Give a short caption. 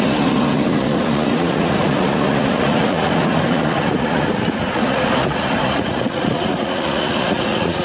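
TransPennine Express Class 185 diesel multiple unit running alongside the platform.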